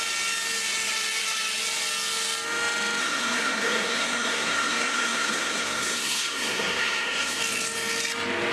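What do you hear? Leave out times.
Large circular saw blade on a small sawmill breast bench, driven by a 5.5 kW three-phase electric motor, running with a steady hum while ripping radiata pine boards. The cutting noise changes in character several times as the boards are fed through.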